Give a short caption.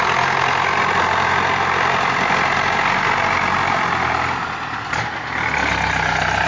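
Diesel farm tractor engine running under load as it pulls a disc harrow through rough, freshly dug soil. The sound swells and dips a few times as it works.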